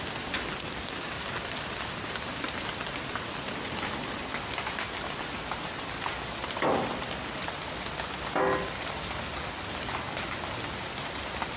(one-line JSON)
{"title": "rain on roof and trees - rain on tin roof and trees", "description": "light summer rain, tin roof, trees.\nstafsäter recordings.\nrecorded july, 2008.", "latitude": "58.31", "longitude": "15.67", "altitude": "115", "timezone": "GMT+1"}